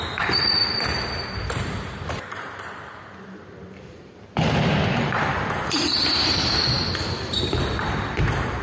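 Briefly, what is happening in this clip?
Table tennis rallies: the celluloid ball clicking off rubber paddles and the table in quick back-and-forth strokes, echoing in a large hall. The rallies come in several runs separated by short pauses, with a few short high squeaks among the hits.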